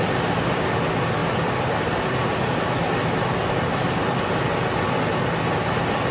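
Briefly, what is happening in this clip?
Sawmill's engine running steadily under load, a dense even mechanical noise with a steady low hum, while the carriage's log-turning arm is worked.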